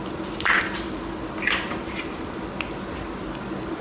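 Round plastic makeup compact being opened: a sharp plastic click about half a second in as the lid comes open, a softer click about a second later, then a few faint taps.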